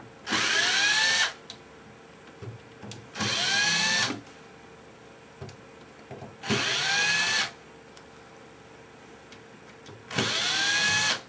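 Cordless drill backing out four screws from a TV's rear faceplate: four runs of about a second each, a few seconds apart, the motor whine rising in pitch as each run spins up. There are light clicks between the runs.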